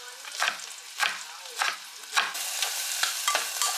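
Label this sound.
stirring pot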